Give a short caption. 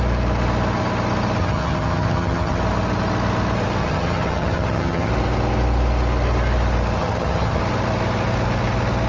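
Marine diesel engine idling steadily in a boat's engine room: a deep, even drone with a slowly swelling low throb.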